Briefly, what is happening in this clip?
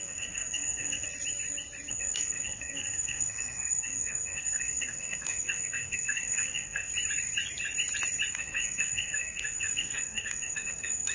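Insects chirring steadily in dense vegetation: a high continuous drone over a fast pulsing trill.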